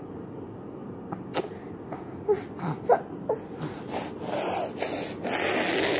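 A toddler's short snorts and sniffs through a runny nose, a few in quick succession, then a couple of seconds of steady rubbing noise on the phone's microphone as a hand grabs at it.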